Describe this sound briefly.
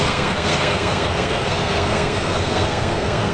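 Airliner engines running, a loud steady rush with a faint high whine over it.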